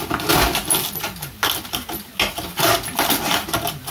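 Cardboard box and packaging being rummaged through by hand: irregular rustling and scraping with a few sharp knocks, the loudest about half a second in and just under three seconds in.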